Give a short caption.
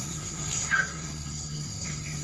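Band-tailed nighthawks calling.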